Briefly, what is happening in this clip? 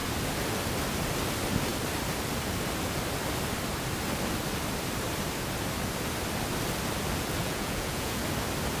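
Steady, even hiss throughout, with a few faint clicks of a lineolated parakeet's beak picking at millet in a ceramic dish.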